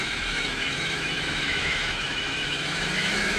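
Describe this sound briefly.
Snowmobile engine running under way, heard from the rider's seat.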